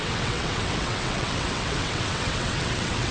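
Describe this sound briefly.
Waterfall: a loud, steady rush of white water pouring over a rock ledge into a churning pool.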